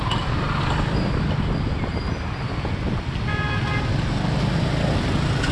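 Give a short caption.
Motorbike engine running steadily on the move.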